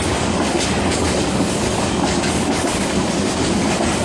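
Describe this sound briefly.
Freight train wagons rolling past close by, a steady loud rattle of wheels running over the rails.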